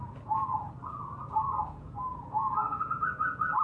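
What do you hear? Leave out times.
Zebra dove (perkutut) singing.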